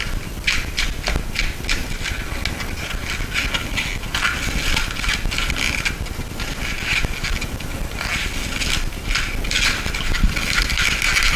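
Latex twisting balloon squeaking and rubbing under the fingers as a red balloon is twisted into small bubbles, in an uneven run of short squeaks.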